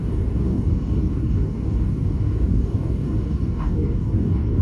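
Cabin noise inside a Boeing 737-700 on the ground after landing: a steady, loud low rumble.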